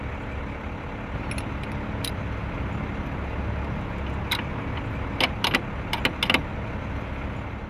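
A truck engine running steadily, with a series of sharp metal clicks and clinks as gear is handled in the bucket, most of them bunched together in the second half.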